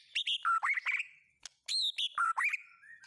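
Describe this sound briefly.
White-rumped shama (murai batu) singing: a varied run of whistles, sharp clicks and chattering notes.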